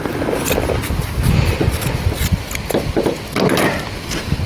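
Fibreglass matting being cut and handled: scattered rustling and scraping, with one louder short noise about three and a half seconds in.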